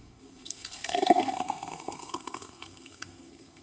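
Slushy frozen margarita being poured from a blender jar into a glass. The liquid pour starts about half a second in, rises slightly in pitch as the glass fills, and tails off after about three seconds.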